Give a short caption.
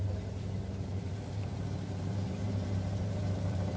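Top-loading washing machine's motor humming steadily as the spin cycle starts.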